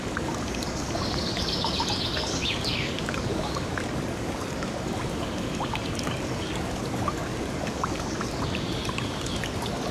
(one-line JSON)
{"title": "Wildpark Schloß Tambach, Weitramsdorf, Deutschland - fountain", "date": "2013-06-15 14:13:00", "description": "little fontain, runnel, birds", "latitude": "50.23", "longitude": "10.87", "altitude": "289", "timezone": "Europe/Berlin"}